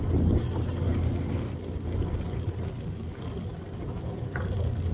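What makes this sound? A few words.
boat engine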